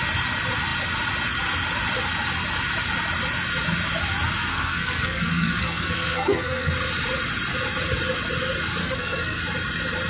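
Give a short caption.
Steady jet airliner cabin noise: the Fokker 100's rear-mounted Rolls-Royce Tay turbofans whining over the rush of air past the fuselage.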